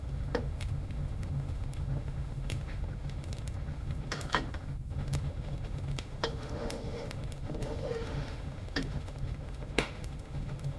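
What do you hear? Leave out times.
Curry sauce with squid simmering in a wok: steady bubbling with scattered sharp pops throughout.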